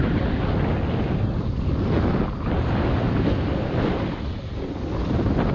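Wind buffeting a GoPro Hero 7 Black's microphone while snowboarding downhill at speed, mixed with the board hissing and scraping over the packed snow. The noise is loud and uneven, with short lulls.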